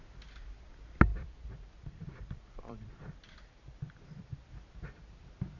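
A sharp knock about a second in, then scattered faint clicks and rustles; no engine is running.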